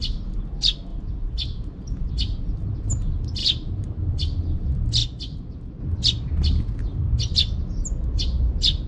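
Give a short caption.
Small birds chirping.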